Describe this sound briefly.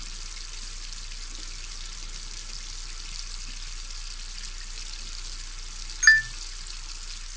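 Water from a bathroom tap running steadily into a sink basin, with hands washing under the stream.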